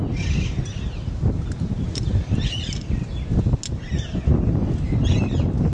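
Birds chirping in short, scattered bursts of calls over a steady low rumble, with a few sharp clicks.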